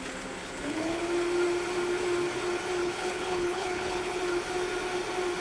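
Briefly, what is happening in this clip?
Countertop blender blending cashews and water into a cashew cheese sauce.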